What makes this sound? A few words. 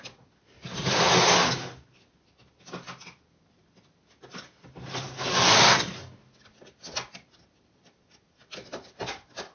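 knitting machine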